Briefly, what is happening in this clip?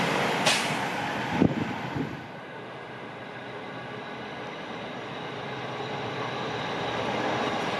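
A London Midland electric multiple unit passing at speed.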